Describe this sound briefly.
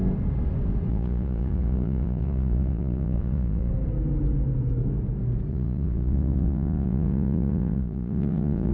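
Volkswagen Golf 7.5 GTI TCR's turbocharged 2.0-litre four-cylinder engine under hard acceleration, heard onboard.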